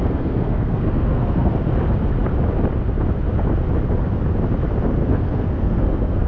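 Steady rushing wind buffeting the microphone of a camera mounted on a hang glider in flight.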